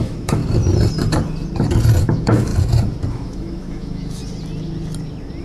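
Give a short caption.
Metal palette knives clinking and scraping against small shell containers and the glass mixing tiles while paint is scooped into the shells.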